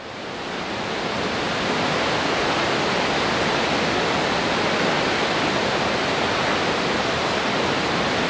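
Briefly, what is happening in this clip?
Lower Yosemite Fall: the steady rushing noise of a large waterfall.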